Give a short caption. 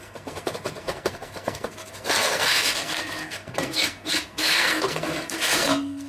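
TIG welding arc with a steady low hum and faint hiss, broken by a few sharp clicks.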